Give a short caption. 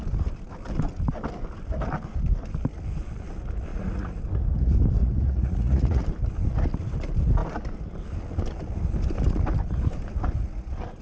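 Mountain bike descending a rough dirt-and-rock trail: a steady rush of wind on the microphone and the tyres rumbling over the ground, with frequent knocks and rattles from the bike over roots and rocks.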